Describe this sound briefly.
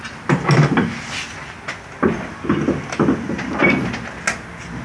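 Knocks and clunks of a car's front wheel being fitted by hand.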